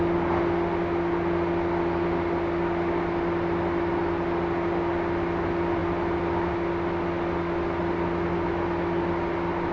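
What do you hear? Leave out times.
E235-1000 series electric train running at a steady speed between stations, heard inside a motor car: a steady whine from the Mitsubishi full-SiC VVVF inverter and MT79 traction motors over wheel and rail rumble. The whine holds a constant pitch, so the train is neither speeding up nor slowing down.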